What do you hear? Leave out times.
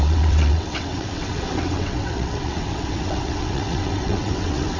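Heavy diesel engine of a DTH borewell drilling rig running steadily.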